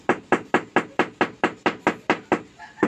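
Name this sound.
tile tapping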